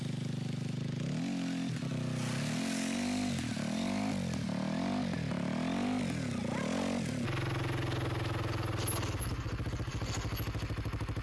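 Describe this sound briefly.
2020 CFMOTO CForce 450L ATV's single-cylinder engine running loud and steady.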